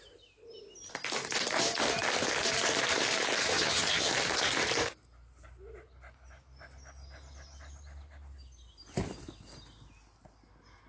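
A dog panting loudly close to the microphone for about four seconds, stopping abruptly. Afterwards faint birdsong and one sharp click.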